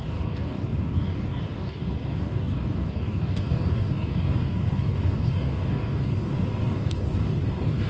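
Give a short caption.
Steady airliner cabin noise on the descent to landing: the jet engines and the rush of air over the fuselage make an even low rumble, with a faint steady whine over it.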